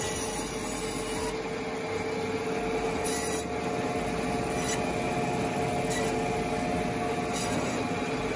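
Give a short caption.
A butcher's meat band saw runs steadily with a constant hum while bone-in meat is pushed through the blade and cut into cubes.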